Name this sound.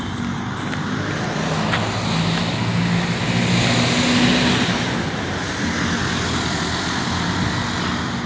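vehicle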